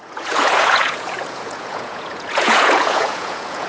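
Rushing water noise, like waves washing in, swelling twice: once about a second in and again near three seconds.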